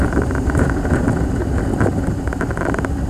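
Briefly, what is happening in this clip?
Touring motorcycle underway, heard from a camera mounted on the bike.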